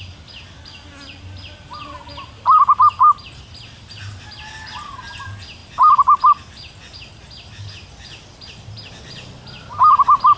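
A female zebra dove calls three times, each call a short burst of four or five quick notes, the uploader's call to attract a male. Each burst follows a softer gliding note. Beneath them runs a fast, steady, high ticking, about five a second.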